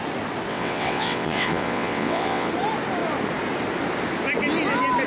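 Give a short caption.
Shallow river water rushing steadily over and between rocks. Voices call out now and then, with a few sharp knocks.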